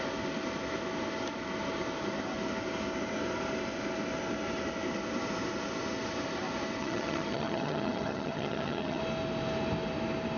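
Steady, loud rush of air with a constant high whine from machinery running at a parked Boeing 777; the whine shifts slightly in pitch about seven and a half seconds in.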